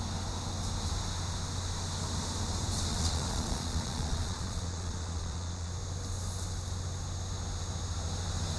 Station North Mews, Baltimore, MD, USA - Bug light
There is an electric bug light that killed a couple bugs during the recording, with cars and other sounds in the back.